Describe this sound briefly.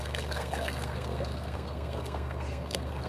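Shallow sea water lapping and trickling around rocks at the water's edge, with small scattered splashes and clicks.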